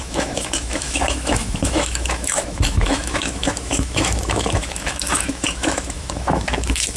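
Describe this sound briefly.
Close-miked biting and chewing of crisp fried samosa pastry, with irregular crunches and crackles throughout.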